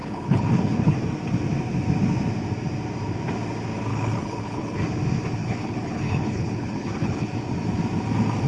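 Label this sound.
backhoe loader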